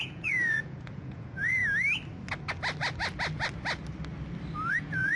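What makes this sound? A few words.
parakeet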